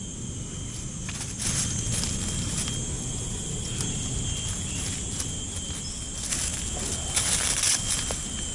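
Forest insects sounding steadily in two high, unbroken tones, with a few short bursts of rustling in dry leaf litter, the longest about seven and a half seconds in.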